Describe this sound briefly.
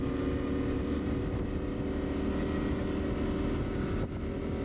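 2021 Yamaha Tenere 700's 689 cc parallel-twin engine running under steady throttle while riding.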